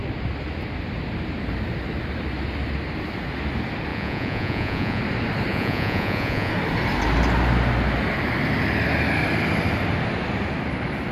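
Road traffic on a wide city street: a steady noise of car engines and tyres, swelling as a vehicle passes close by about six and a half to nine and a half seconds in.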